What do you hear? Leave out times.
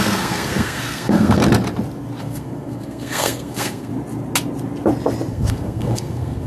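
Cordless drill driving a long screw into a pine block.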